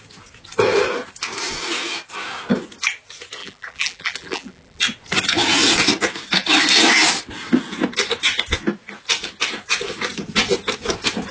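Wet eating sounds from a mukbang of cooked goat head: many sticky clicks and smacks as sauce-covered hands tear meat from the head and the mouth chews it. In the middle comes a longer stretch of slurping and sucking at a piece held to the mouth, the loudest part.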